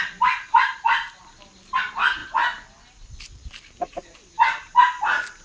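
A dog barking off-camera in quick runs of short barks, three runs in all: about five barks at the start, three about one and a half seconds in, and four near the end.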